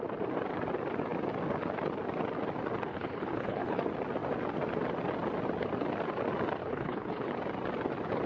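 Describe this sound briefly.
Arno Silence Force table fan running at its top speed: a steady rush of blown air with a faint steady hum in it.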